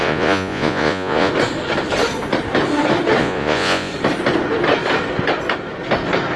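Loaded coal freight wagons rolling past at about 31 km/h, their steel wheels clacking and knocking over the rail joints amid a steady rumble and rattle. The sound eases off near the end as the brake van passes.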